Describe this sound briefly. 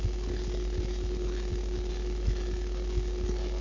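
A woman's heartbeat beating quite strong.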